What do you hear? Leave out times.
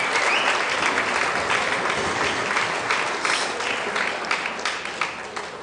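Audience applauding.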